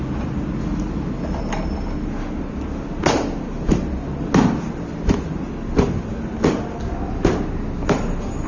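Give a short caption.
A series of about twenty sharp knocks, like hammer blows, at uneven spacing over a faint steady hum.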